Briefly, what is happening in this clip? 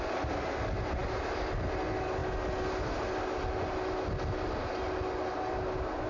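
Steady, loud machinery noise with a constant hum over a low rumble, from a running engine or motors held at one speed.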